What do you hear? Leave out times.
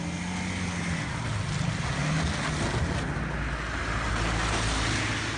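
BMW F10 5 Series sedan's engine running as the car drives off.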